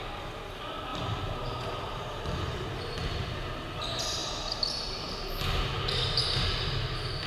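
Basketball game on a hardwood court: a basketball bouncing with dull thuds and sneakers squeaking on the floor, the squeaks coming in short runs around the middle and again near the end.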